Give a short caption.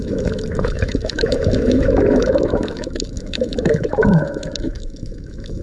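Water sloshing and gurgling around an underwater camera riding just below the surface. It comes in irregular low surges with scattered small clicks and splashes.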